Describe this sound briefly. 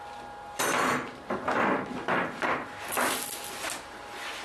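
Steel sword blade being handled and worked at a bench vise during heat treatment.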